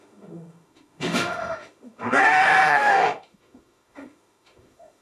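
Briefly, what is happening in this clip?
Ewes bleating at feeding time, calling for grain.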